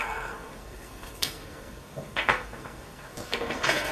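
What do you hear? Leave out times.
Makeup items handled in the hands: several short bursts of clicking and rustling.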